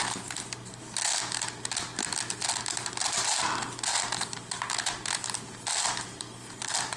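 Plastic pieces of a Circle Crystal Pyraminx twisty puzzle clicking and scraping as its faces are turned by hand, in a quick series of short turns.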